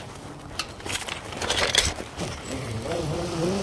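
Scraping and rustling noises in the first half, then a person's voice from a little past the middle.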